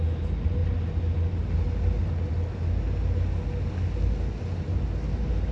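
Steady low rumble aboard a cruise ship under way, with a faint steady hum held on one note.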